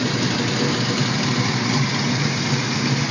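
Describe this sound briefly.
Big-block 454 V8 of a 1970 Chevelle SS, running through Hooker headers and two-chamber Flowmaster mufflers, idling steadily.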